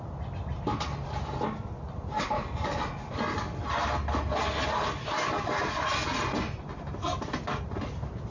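Aluminium box rail being slid down over an inch-and-a-half EMT conduit post: a few clanks, then a stretch of metal-on-metal scraping and rattling, ending with one sharp knock near the end.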